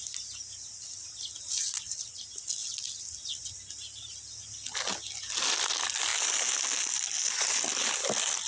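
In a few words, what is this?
plastic bag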